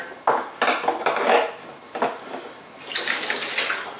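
A few clicks and knocks as a ceramic mug, a plastic funnel and a plastic soda bottle are handled at a sink, then about a second of hissing water near the end.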